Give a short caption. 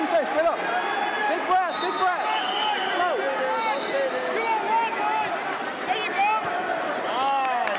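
Spectators and coaches at a wrestling mat shouting and calling out to the wrestlers, many voices overlapping over the hubbub of a crowded arena.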